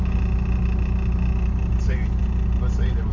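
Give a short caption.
Steady low engine and road drone of a coach bus heard from inside the cabin.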